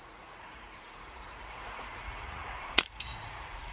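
A single shot from a moderated Walther Rotex RM8 Varmint PCP air rifle about three seconds in: one short, sharp report that ends at once.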